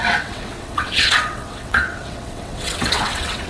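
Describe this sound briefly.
Salt brine poured from a plastic bowl into an earthenware kimchi crock of radish and green onions, splashing in several goes as the bowl is dipped back into a steel basin for more.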